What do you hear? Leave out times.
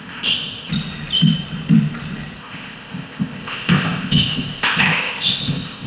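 Squash rally: the ball cracks off racquets and the court walls in a string of sharp hits.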